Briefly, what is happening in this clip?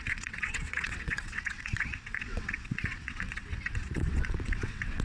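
A group of children shouting and cheering together in many quick bursts, with wind rumbling on the microphone and a couple of sharp knocks late on.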